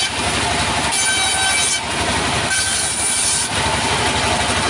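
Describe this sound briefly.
Diesel engine driving a vertical band saw runs steadily while the blade cuts through a log slab. A high rasping hiss of the cut comes and goes several times over the engine's constant rumble.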